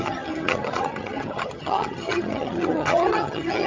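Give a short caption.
Background chatter of several voices, with quick scattered clicks of a 2x2 speed cube being turned by hand.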